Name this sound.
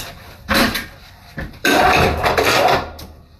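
scraping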